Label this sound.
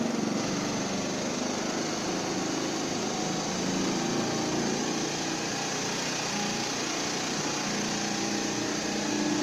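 boat engine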